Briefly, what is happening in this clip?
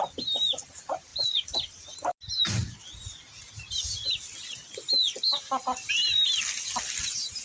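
Chickens clucking in short bursts, with many short high chirps throughout.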